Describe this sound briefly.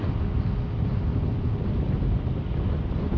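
Steady wind buffeting an outside microphone on a Jeep driving a rocky dirt trail, with the vehicle's running noise and a faint steady hum underneath.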